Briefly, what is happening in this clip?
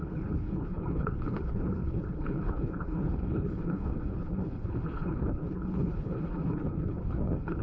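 Steady low wind rumble and road noise on a bike-mounted Cycliq camera's microphone as a bicycle climbs slowly, at about 9 mph, with occasional light clicks and rattles.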